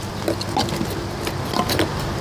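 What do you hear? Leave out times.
Light wooden clicks and knocks of dry kindling sticks being set into a clay charcoal stove and tapping against its rim and each other.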